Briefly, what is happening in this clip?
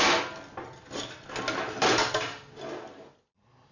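Steel bar clamps and locking clamps being released and pulled off a welded steel hatch, clanking loudly metal on metal against the hatch and the steel welding table several times.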